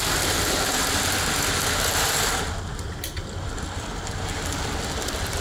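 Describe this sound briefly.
Märklin Z-scale 4-6-0 model steam locomotive running its freight train around the layout track: a small electric motor whirring, with the rattle of the wheels on the rails.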